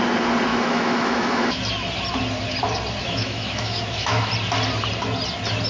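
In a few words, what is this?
bird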